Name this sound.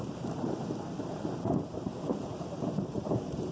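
thunder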